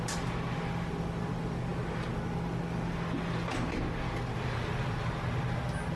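Top-load washing machine and laundry-room hum, steady and low, while the machine is loaded and set. A sharp click comes just after the start, and two more come close together about four seconds in.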